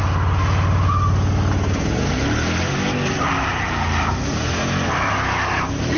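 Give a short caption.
Dodge Ram pickup engine revving hard through a burnout.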